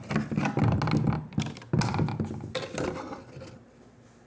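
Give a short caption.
Rigid plastic and resin parts being handled against a hard surface: a few sharp knocks.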